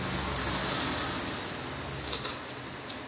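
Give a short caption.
A motor vehicle passing by.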